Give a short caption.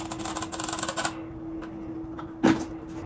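Hand work on a bathroom silicone joint with a mastic gun and a lolly stick.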